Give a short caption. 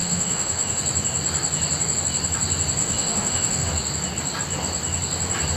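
Steady rain with a continuous high-pitched chorus of night insects over it, pulsing evenly, and a low rumble underneath.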